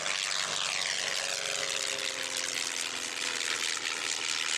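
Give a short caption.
Dyke Delta light airplane's propeller engine growing louder as the plane flies in low over the runway, its pitch falling as it passes.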